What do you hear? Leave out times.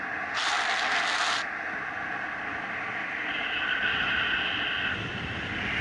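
Steady rush of airflow and wind over the camera microphone of a paraglider in flight.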